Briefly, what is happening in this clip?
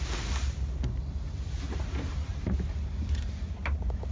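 Steady low rumble of wind buffeting the microphone, with scattered light clicks and knocks and a couple of brief hissing swells.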